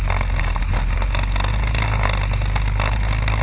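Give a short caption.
ATV (quad bike) engine running close up, its revs rising and falling slightly as it crawls along, over frequent knocks and rattles from the machine bouncing over a rough trail.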